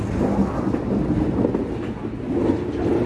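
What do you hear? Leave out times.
Freight train of coal hopper cars rolling past close by, a steady noise of steel wheels running on the rails.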